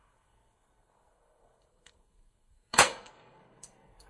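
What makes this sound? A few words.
pistol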